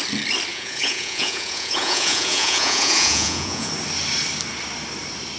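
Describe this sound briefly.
1/10-scale RC truck driving on asphalt, its motor and tyres running.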